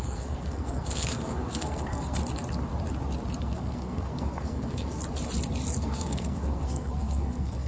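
A cat chewing and biting into raw fish, with faint small crunching clicks. A steady low rumble runs underneath.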